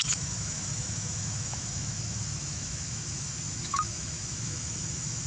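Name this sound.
ambient noise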